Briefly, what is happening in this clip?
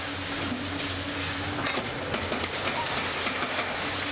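Demolition excavator's diesel engine running with a steady hum while its attachment crunches into a concrete building, with broken concrete and debris cracking and clattering down throughout.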